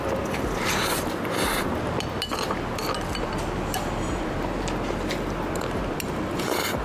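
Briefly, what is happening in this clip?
Chopsticks and a metal spoon clicking and scraping against a porcelain noodle bowl while eating wonton noodles, with a few loud slurps.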